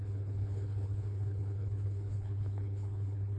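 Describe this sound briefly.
Steady low hum, with a few faint clicks over it.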